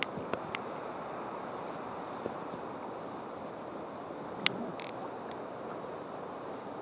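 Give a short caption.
River water running through a shallow riffle: a steady rush, with a few short sharp ticks scattered through it.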